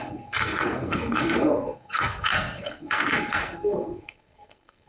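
Hard plastic toy parts clicking and rattling as a wheel is handled and pushed onto the axle of a plastic toy tractor: a run of small irregular clicks that stops about four seconds in.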